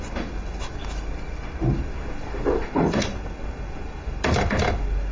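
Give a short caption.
Small objects being handled on a table: scattered light clicks and knocks.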